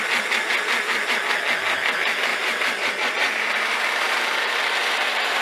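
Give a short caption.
Electric immersion blender running in a tall cup, blending hummus.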